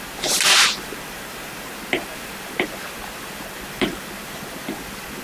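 A short, breathy rustling hiss about half a second in, then four faint, sharp clicks, spaced irregularly, from a stylus tapping on a tablet screen.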